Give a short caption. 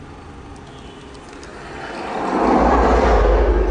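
Dolby Atmos demo soundtrack played through a 5.1 amplifier, its speakers and a 10-inch subwoofer.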